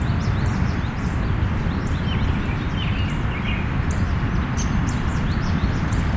Arboretum Park Bench
free use
park field recording H6 Zoom stereo
ambient, bench, field, park, recording, trees